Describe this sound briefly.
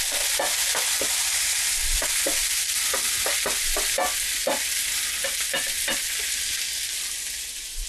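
Onions sizzling steadily in hot oil in a frying pan, with frequent short clicks and scrapes of a utensil stirring them.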